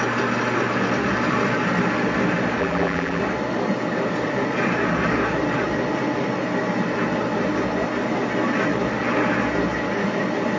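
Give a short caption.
Metal lathe running steadily while a twist drill held in the tailstock bores into the spinning metal workpiece.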